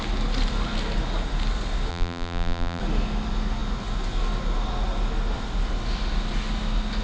新竹轉運站, Hsinchu City - At the bus transfer station
At the bus transfer station, Traffic sound
Hsinchu City, Taiwan, April 2017